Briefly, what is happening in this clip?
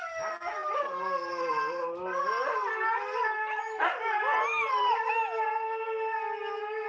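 Siberian huskies howling together in long, drawn-out howls whose pitch slowly glides, several voices overlapping.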